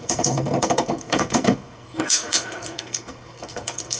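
Plastic lens of a Smart Forfour headlight being prised off its housing with a flathead screwdriver as it pulls free of the sealing mastic: rapid clicking and creaking, with one sharp crack about halfway through and then lighter ticks.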